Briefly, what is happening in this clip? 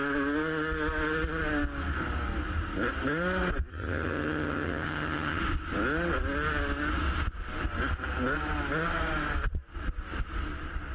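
Dirt bike engine under hard throttle, its pitch sweeping up again and again as the rider opens the throttle and shifts, with wind rush on the microphone.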